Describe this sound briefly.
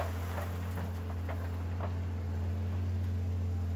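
Caterpillar 320CL excavator's 3306 six-cylinder diesel running steadily at working speed, a deep even drone.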